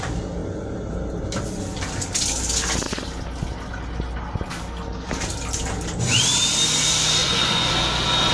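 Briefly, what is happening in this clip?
Water running from the sink faucet of a Metro-North M7 railcar restroom, with a steady low rumble and scattered clicks.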